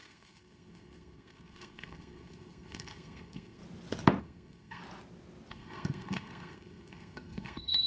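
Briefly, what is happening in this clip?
Hand food-prep sounds at a glass mixing bowl: flour scooped in with a ladle.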